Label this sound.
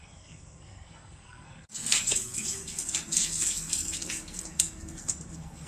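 wood fire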